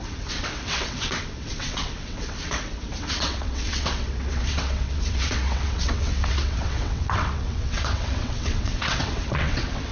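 Footsteps and small knocks in a small room as a person walks through with a handheld camera, a sharper knock about seven seconds in and another near the end, over a steady low hum.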